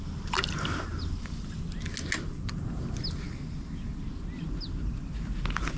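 Open-air ambience by still water: a steady low rumble with a few short bird chirps scattered through, and a couple of sharp clicks about two seconds in.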